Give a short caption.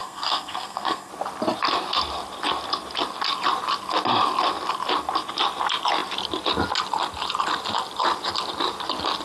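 Close-miked chewing of crisp food, fried grasshoppers with raw vegetables, with many quick, sharp crunches and a few louder bites.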